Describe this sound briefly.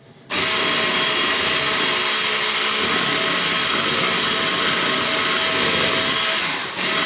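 Electric hand mixer running, its beaters whipping egg whites and oil into a froth.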